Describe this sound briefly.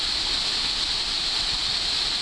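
Waterfall spilling over a stone dam onto rocks: a steady rushing hiss of falling water, with a few brief low bumps now and then.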